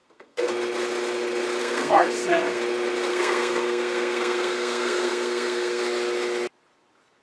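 Drill press running steadily with a half-inch bit boring into a small clamped piece of wood: a steady motor hum under a hiss of cutting. It starts abruptly about half a second in and cuts off sharply about a second before the end.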